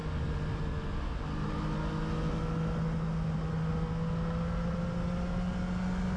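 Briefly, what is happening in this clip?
A motor vehicle driving steadily: its engine hums with a note that drifts slowly up and down, over heavy road and wind noise.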